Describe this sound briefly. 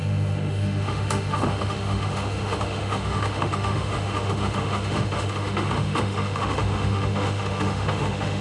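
Candy Smart front-loading washing machine turning its drum in the wash cycle.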